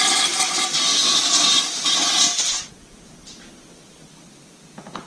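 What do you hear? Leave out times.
Compressed-air blow gun blowing brake cleaner out of Fox 40 fork lowers.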